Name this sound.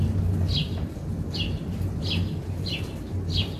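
bird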